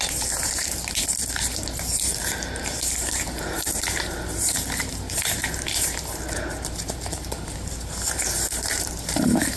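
Latex gloves rubbing and crinkling as the gloved hands move and press together, giving irregular small crackles and clicks over a faint steady low hum.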